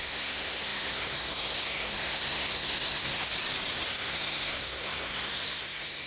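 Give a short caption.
The small electric motors and propellers of a WLtoys V929 mini quadcopter whining high-pitched, swelling and fading as it flies nearer and farther and changes throttle.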